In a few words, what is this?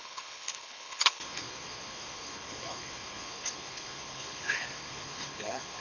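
screws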